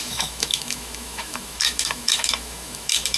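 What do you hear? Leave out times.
Metal spring-release scoop clicking and tapping against a glass container and plate as thick Greek yogurt is scooped out.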